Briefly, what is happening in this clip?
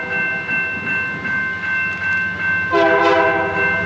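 Freight train led by three EMD GP20C-ECO diesel locomotives approaching, a bell ringing steadily in quick strokes.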